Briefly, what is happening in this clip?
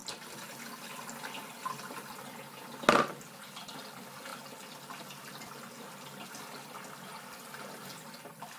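Kitchen tap running steadily into a stainless-steel sink of dishes while a glass and crockery are rinsed by hand under the stream. Occasional sharp clinks of dishes and glass knocking together.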